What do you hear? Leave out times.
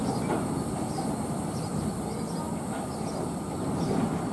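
A train running past on the track, its rumble and wheel noise slowly fading as it moves away.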